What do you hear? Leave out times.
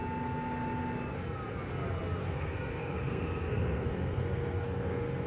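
Steady drilling-rig machinery noise with a constant hum.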